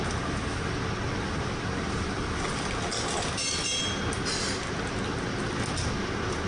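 Packaging rustling in short bursts about two and a half to three and a half seconds in as a small part is taken out of a cardboard parts box, over a steady background hum. A light knock comes near the end.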